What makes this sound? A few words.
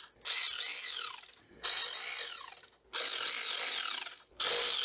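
cordless ratchet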